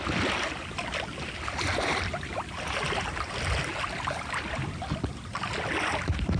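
Water swishing along the hull of a sailboat under sail, with scattered small knocks and creaks from the boat. A few louder thumps come near the end.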